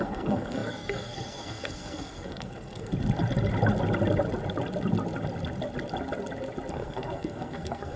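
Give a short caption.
Scuba diver breathing through a regulator underwater: a short hissing inhale.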